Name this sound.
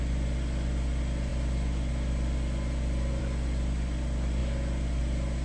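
background hum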